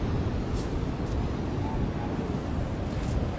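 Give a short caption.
Steady rushing of water pouring over a dam spillway, a constant low-heavy rush with no breaks.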